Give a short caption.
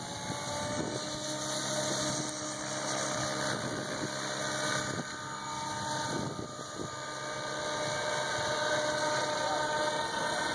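SAB Goblin 700 electric RC helicopter spooling up and flying.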